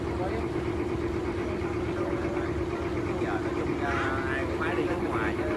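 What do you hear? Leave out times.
A river tour boat's engine running steadily with a constant hum, heard from on board beneath the canopy, with passengers' voices over it.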